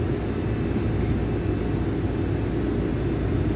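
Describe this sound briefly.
Steady low rumble of a moving vehicle heard from inside it.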